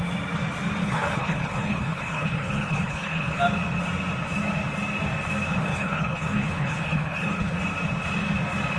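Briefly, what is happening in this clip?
Steady low rumble with a constant high whine of indoor gym background noise, typical of exercise machines or ventilation running.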